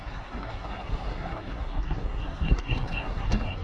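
Low, steady outdoor rumble of wind and lapping water. In the second half a bird gives a quick run of about seven short high notes, each slightly falling, about four a second.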